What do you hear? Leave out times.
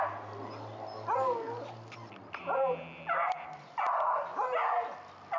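Beagle barking repeatedly at a rabbit: about nine sharp barks in quick, uneven succession, a few of them drawn out into rising-and-falling yelps.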